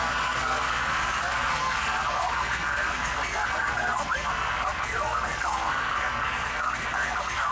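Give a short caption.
Loram rail grinder running with a steady low engine rumble as it approaches.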